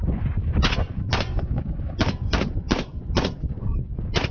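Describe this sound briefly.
Carbon-alloy DIY MAC 9mm upper firing strings of rapid shots.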